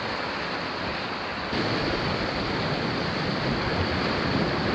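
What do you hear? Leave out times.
Sea waves washing on a rocky shore, with wind.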